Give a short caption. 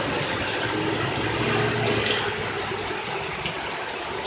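Heavy rain falling steadily, with scattered sharp taps of drops striking close by.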